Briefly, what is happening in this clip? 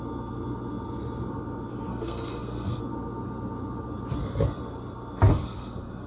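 Hand-handling noise as a small die-cast toy car is held and turned over close to a phone's microphone: faint rubbing and ticks over a steady low hum.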